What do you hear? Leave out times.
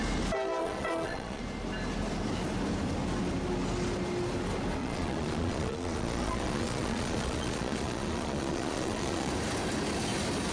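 CSX freight train's cars rolling past steadily on the rails, a continuous loud wheel-and-rail rumble.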